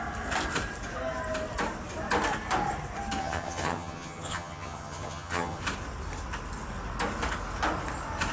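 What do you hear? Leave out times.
Roosters crowing now and then.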